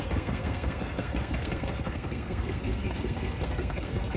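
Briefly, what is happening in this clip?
Stationary engine running steadily, with an even, rapid beat.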